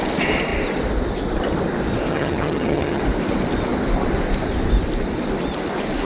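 Steady outdoor noise with wind buffeting the microphone in low rumbles that grow strongest about four and a half seconds in.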